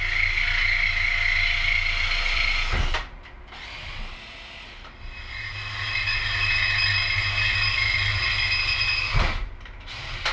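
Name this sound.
cordless drill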